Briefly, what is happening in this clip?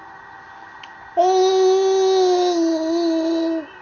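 A toddler "singing" along in two long, steady held notes.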